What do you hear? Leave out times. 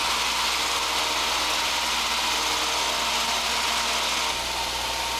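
Piper Pacer's 135-horsepower Lycoming four-cylinder engine and propeller running steadily at go-around power, heard inside the cabin as a dense roar.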